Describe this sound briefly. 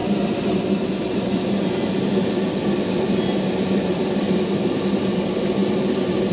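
Darjeeling Himalayan Railway steam locomotive standing with steam up, giving off a steady rushing hiss of escaping steam over a low, even hum.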